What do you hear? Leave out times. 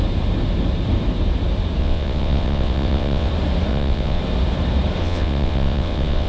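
Steady flight-deck noise of an Airbus A320 in flight: the rush of airflow and engine noise, mostly a low rumble at an even level.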